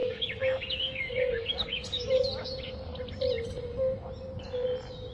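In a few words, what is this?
birds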